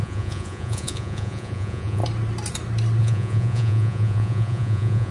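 A steady low hum, with a few light clinks of kitchen utensils against glass or dishes.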